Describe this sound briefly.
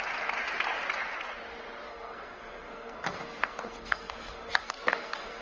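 Spectators applauding.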